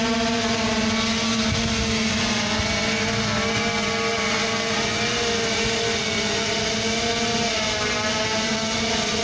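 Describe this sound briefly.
3DR Solo quadcopter hovering, its four motors and propellers giving a steady buzzing hum whose pitch wavers slightly.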